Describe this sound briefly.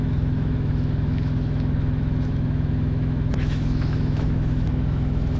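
Steady low hum of a semi-truck's diesel engine idling, heard inside the sleeper cab, with a few light knocks and rustles of movement over it.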